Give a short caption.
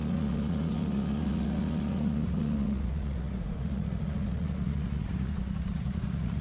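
Polaris Sportsman ATV's parallel-twin engine running at a steady trail speed.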